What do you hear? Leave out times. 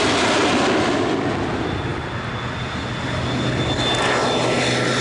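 Jet airliner engines passing close, a whine falling in pitch over a steady engine noise.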